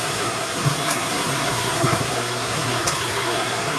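Steady low machine hum of room tone, with two faint knocks about one and two seconds in.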